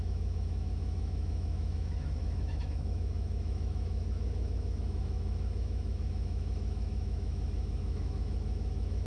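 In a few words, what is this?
motorhome engine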